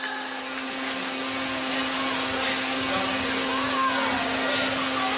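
Steady rushing noise with a constant low hum, and faint distant voices coming and going.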